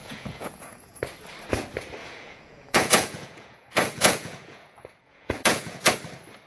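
Gunshots from a shouldered long gun, fired mostly in quick pairs: about seven loud shots between three and six seconds in. There are fainter sharp pops in the first two seconds and a short lull near the end.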